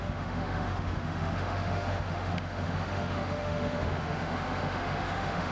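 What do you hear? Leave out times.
1939 Ford half-ton pickup truck's engine idling steadily at an even pitch.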